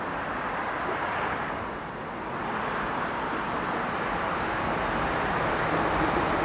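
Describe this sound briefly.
Steady rushing of a river over shallow rapids, with road traffic passing close by.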